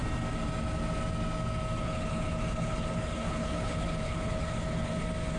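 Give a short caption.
Helicopter engine and rotor running steadily, heard from inside the cabin: a constant low drone with a steady high whine over it.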